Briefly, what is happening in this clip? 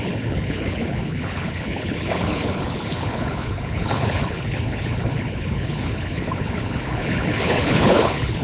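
Small waves washing up on a shore.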